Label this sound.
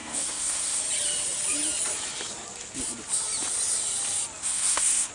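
spray can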